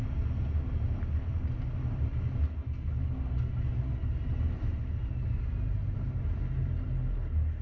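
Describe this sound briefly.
Tank engine running steadily with the vehicle standing still, a loud low rumble close to the turret.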